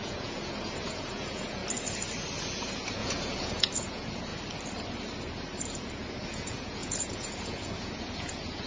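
Puppies nursing from their mother, with scattered small clicks and rustling over a steady background hiss.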